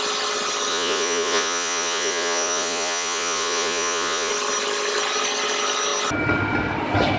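Steady hiss with faint whining tones, switching abruptly about five and a half seconds in to a low hum, with one sharp click near the end.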